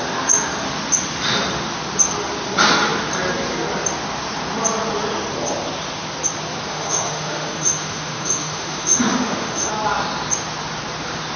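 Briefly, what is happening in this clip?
Black redstart calls.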